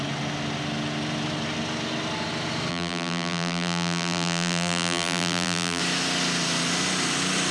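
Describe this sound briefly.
Super stock pulling tractor's engine at full throttle while it pulls the weight-transfer sled, loud and continuous.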